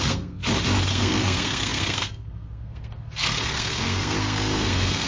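DeWalt 20V cordless impact driver hammering bolts tight on a water-jet pump housing through a socket extension. A few short blips, then a rattling run of about a second and a half, a pause, then another run of about two seconds.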